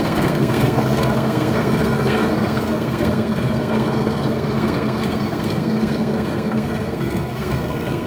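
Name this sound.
tractor engine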